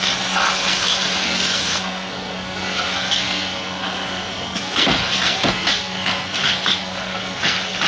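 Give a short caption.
Pneumatic fastener guns shooting into OSB roof decking.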